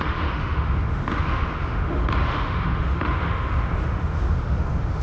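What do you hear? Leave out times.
Tennis ball being struck with a racket.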